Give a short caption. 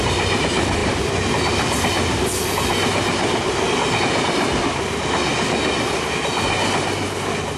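Amtrak passenger train led by a GE Genesis diesel locomotive passing at speed.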